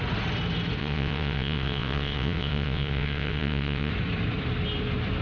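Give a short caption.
Turbocharged truck engine running steadily while driving, with road noise, heard from inside the cab.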